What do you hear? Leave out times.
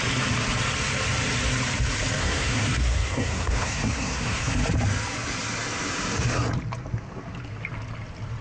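Water from a garden hose pouring into a polypropylene sieve-filter box: a loud, even rush of splashing water.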